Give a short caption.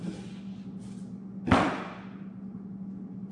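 A cardboard box being unpacked on a metal table.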